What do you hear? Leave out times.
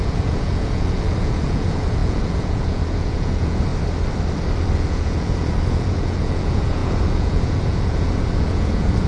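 Motorcycle riding steadily on an open road, heard from the bike: a constant low rumble of engine and wind on the microphone.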